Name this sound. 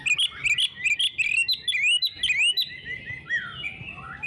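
magpie-robin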